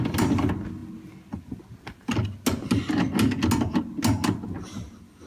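Channel-lock pliers clicking and knocking against the dishwasher's water-line fitting as a child grips and turns it: a run of sharp, irregularly spaced clicks with scraping between them.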